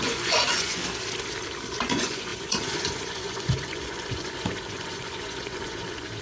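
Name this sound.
cooking pot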